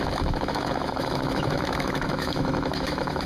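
Skateboard wheels rolling over a tiled plaza: a steady rough rumble with rapid clicks as the wheels cross the tile joints.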